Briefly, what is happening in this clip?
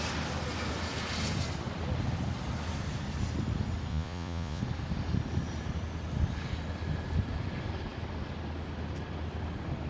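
Twin Honeywell TFE731-5R-1H turbofans of a U-125A jet running as it flies low past on approach with its gear down.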